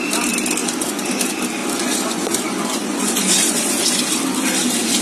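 Fire crackling in a clay stove as it is being lit, with one sharp snap about two seconds in.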